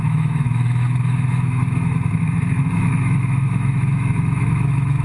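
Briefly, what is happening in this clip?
A motorboat engine towing a water-skier.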